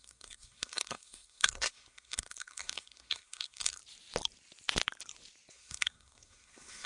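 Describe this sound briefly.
Wet mouth sounds close to the microphone: an irregular run of quick, sharp clicks and smacks made with a hand cupped over the mouth, as in 'ear eating' ASMR.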